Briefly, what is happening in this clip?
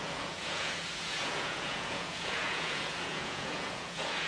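Vacuum cleaner running steadily as its floor-brush nozzle is stroked over a dog's coat, the airflow hiss swelling and easing with each stroke, several times.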